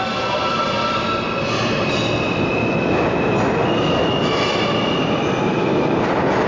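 A New York City Subway train pulling out of an underground station, running steadily, with high wheel squeals over the rumble of its wheels.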